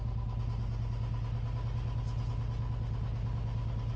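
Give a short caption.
An engine running steadily at idle, a loud low drone with a faint high steady tone over it.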